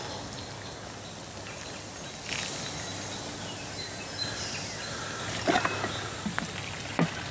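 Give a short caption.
Several short, sharp clicks and knocks scattered over a faint background hiss.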